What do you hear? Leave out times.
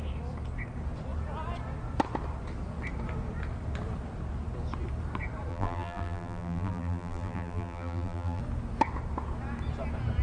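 Tennis ball struck by a racket, a few separate sharp pops.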